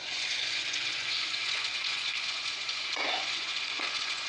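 Chopped shallots hitting hot groundnut oil in a deep metal ladle-pan and sizzling as they begin to fry. The sizzle starts suddenly as they go in, with a few sharp clicks, the loudest about three seconds in.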